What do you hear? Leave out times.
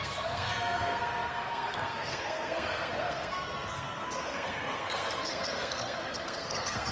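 Basketball game sounds in a large gym: a ball bouncing on the hardwood court under a steady wash of indistinct shouting and talk from players and spectators, echoing in the hall.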